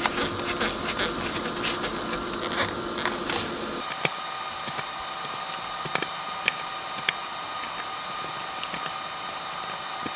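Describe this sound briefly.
Scattered small clicks and ticks from soldering potentiometers onto a circuit board and handling tools at the bench, over a steady hum and hiss.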